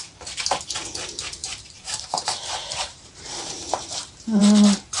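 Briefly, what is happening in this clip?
Fingers in a latex glove rubbing and dabbing paint over a canvas: soft scratchy rustling with many small taps.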